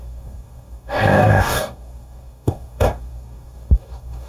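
A man's single short, voiced sigh, followed by a few sharp clicks and a low thump.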